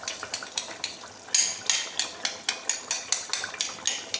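A metal spoon scraping and clinking against a ceramic bowl as thick whisked yogurt is scooped out of it: a run of quick, light clicks and scrapes, busier from about one and a half seconds in.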